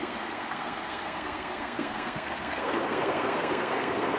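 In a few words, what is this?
stream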